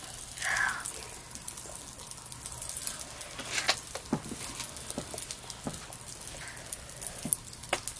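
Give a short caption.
Pop Rocks popping candy crackling, a scatter of tiny irregular pops and clicks.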